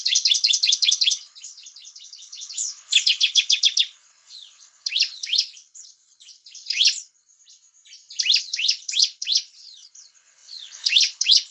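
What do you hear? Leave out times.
Bar-winged prinia (ciblek) singing.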